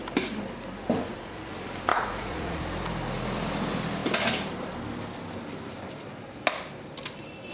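Metal slotted skimmer clinking and scraping against a large steel pot as boiled spleen is lifted out and pressed into a bread roll: several sharp clinks at uneven intervals.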